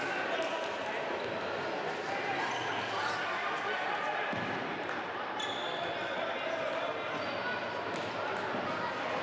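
Indoor futsal play in an echoing sports hall: players' and coaches' voices calling out, with the ball being kicked and thudding and shoes squeaking on the wooden court.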